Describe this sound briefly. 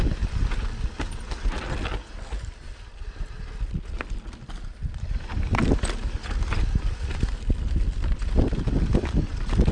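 Full-suspension mountain bike, a Yeti SB6c, ridden fast down rocky, rooty singletrack: a constant low rumble with the bike clattering and rattling over rocks and roots, easing briefly a few times before picking up again.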